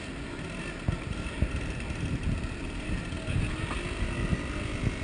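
Wind buffeting the microphone in an uneven low rumble, with faint voices of a crowd behind it.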